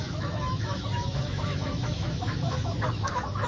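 Chickens clucking in coops, a string of short calls.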